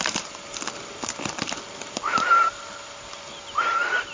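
Scattered light clicks and rustling, then two short, steady, whistle-like tones about a second and a half apart.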